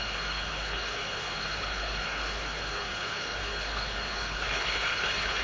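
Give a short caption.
PM-727M CNC milling machine running, its spindle whining steadily as it cuts a metal block under mist coolant spray.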